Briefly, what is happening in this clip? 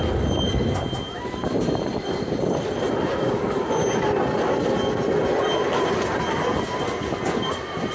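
Brackenridge Park miniature train running along its track, heard from aboard: the wheels rumble and click over the rail joints, with a thin high wheel squeal that comes and goes.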